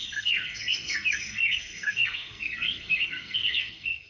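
Birdsong: a quick, continuous run of high chirps and warbled notes that stops abruptly at the end.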